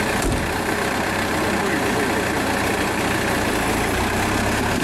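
Off-road truck's engine running steadily at low revs as the truck crawls forward, with one sharp knock about half a second in.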